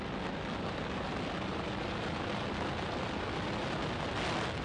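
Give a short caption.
Honda Shadow Sabre's carbureted V-twin, re-jetted with a DynoJet kit and running Vance & Hines Longshots pipes, accelerating on the road.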